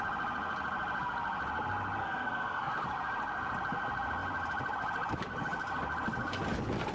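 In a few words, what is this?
siren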